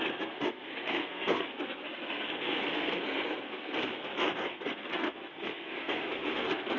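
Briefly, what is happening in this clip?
Shortwave radio receiver tuned to KBS Hanminjok on 6.015 MHz: a steady hiss full of crackling static, with a narrow, muffled sound that stops above about 4 kHz. The signal is weak and rated 32232 on the SINPO scale, meaning heavy interference and fading, so no programme stands out clearly through the noise.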